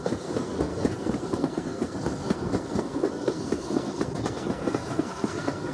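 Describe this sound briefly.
Steam-hauled train running at speed, heard from a carriage window: a steady rumble with rapid clatter of wheels on the track.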